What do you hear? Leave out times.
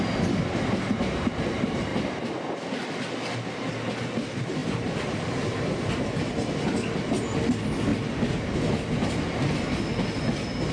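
Freight train rolling past, its wheels clicking steadily over the rail joints.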